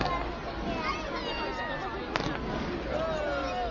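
Fireworks bursting overhead: a few sharp bangs, the loudest about two seconds in, over the voices of people talking in the watching crowd.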